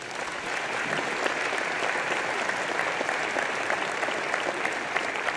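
Audience applauding, many hands clapping in a dense, even patter that builds over the first second, holds steady, and eases off near the end.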